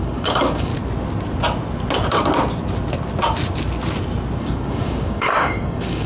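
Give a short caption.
Small handling noises: scattered light clicks, knocks and plastic-bag rustles as gloved hands work a glued wooden plane tote on its jig.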